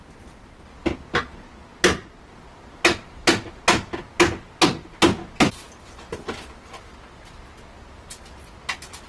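Sharp blows breaking the remaining laminated safety glass out of an old Aero-screen windscreen frame. There are a few knocks at first, then a run of about seven hard strikes at roughly two or three a second, then a few lighter taps.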